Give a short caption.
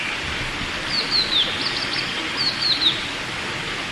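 Songbirds singing short falling chirps in repeated phrases, over a steady outdoor hiss.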